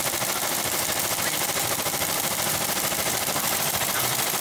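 Multi-head embroidery machine with sequin attachments running at speed, its needles giving a fast, even mechanical clatter.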